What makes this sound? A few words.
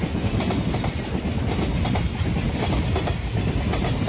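freight train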